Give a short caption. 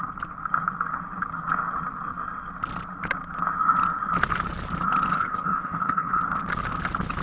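Mountain bike ridden over a muddy, rutted dirt track: a steady muffled rolling and rushing noise.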